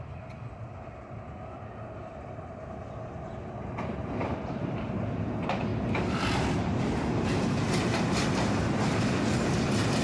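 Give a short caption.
Passenger coaches of an arriving train rolling past, wheels clicking over the rail joints with high-pitched squeals from the wheels.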